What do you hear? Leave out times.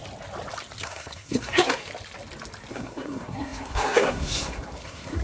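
Water trickling and splashing as African elephants drink at the water's edge, drawing water up their trunks and letting it dribble and pour back, with irregular splashes.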